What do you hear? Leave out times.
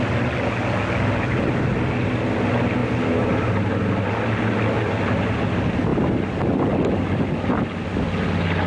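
Piston-engined propeller planes flying overhead, their engines a steady low hum, with wind buffeting the microphone.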